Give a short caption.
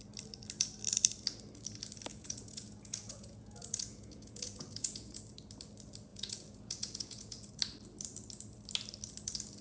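Lush Dragon's Egg bath bomb fizzing in bath water.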